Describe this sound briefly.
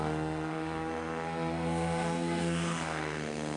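Two-stroke Yamaha F1ZR race motorcycles revving hard around the track. The engine pitch climbs through each gear and drops at every shift, over and over.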